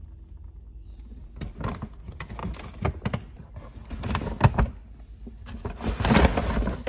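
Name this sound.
paper bag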